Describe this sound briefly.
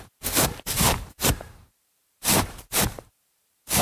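Foley of feet shuffling through grass.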